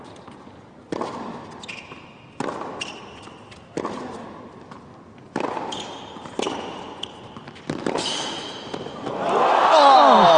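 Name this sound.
tennis rally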